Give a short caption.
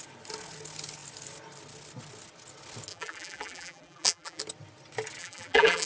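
Fine sandpaper rubbing by hand over a lamp housing and its parts, with scattered sharp clicks and knocks as the parts are handled on a plastic tray.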